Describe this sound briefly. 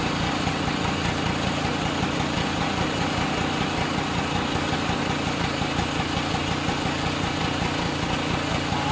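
Vehicle engine idling steadily with a fast even pulse.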